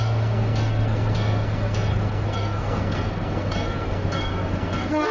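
Diesel locomotive running with a steady low engine hum, its bell ringing about twice a second. Near the end a brief wavering pitched sound, and then the sound cuts off suddenly.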